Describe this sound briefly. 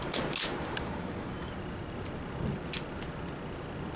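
Hand wire strippers working a short length of white wire, cutting and stripping its insulation.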